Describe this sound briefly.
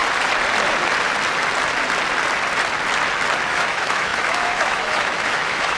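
Concert-hall audience applauding, a dense steady clapping.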